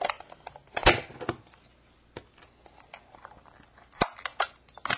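A rubber band being pulled off a small metal Altoids tin and the tin handled, giving a string of sharp clicks and snaps, the loudest about a second in and a quick cluster near the end.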